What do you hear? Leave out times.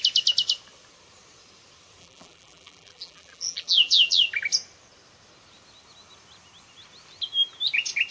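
A songbird singing.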